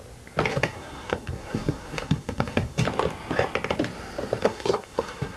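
Small flat-blade screwdriver prying and rocking a vacuum line block off the ports of a 1990–1996 Corvette HVAC programmer module: a string of faint, irregular clicks and scrapes.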